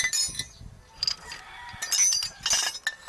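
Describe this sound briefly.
Metal hand tools clinking and knocking against the truck's underside and oil drain fittings.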